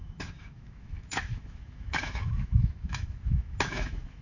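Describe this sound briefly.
Long-handled garden hoe chopping into soil.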